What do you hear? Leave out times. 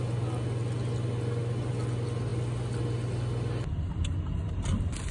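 Steady low mechanical hum from a Crathco refrigerated beverage dispenser while iced coffee is poured.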